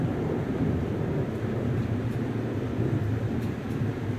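Rolling thunder rumbling low and long, easing off slowly.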